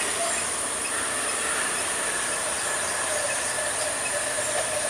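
Steady high-pitched chorus of insects, with an approaching Class S11 diesel multiple unit faintly audible beneath it.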